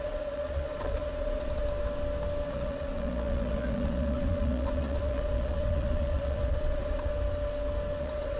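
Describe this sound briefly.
Room tone: a steady hum over a low rumble.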